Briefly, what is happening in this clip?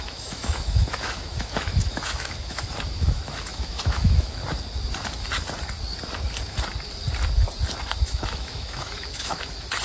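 Footsteps walking along a leaf-strewn forest path, a steady run of short shoe steps.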